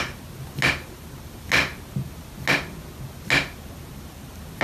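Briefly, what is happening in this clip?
Kitchen knife cutting a crumbly Lush bubble bar on a wooden cutting board.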